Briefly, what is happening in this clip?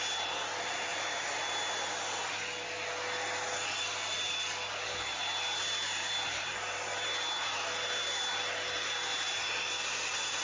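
Toni & Guy hot-air volumiser brush running steadily: a constant rush of blown air with a thin high motor whine. The sound swells and dips a little as the brush is pulled through long hair.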